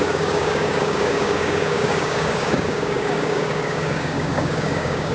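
Boat's engine running steadily under way, a constant droning hum over the rush of water and wind.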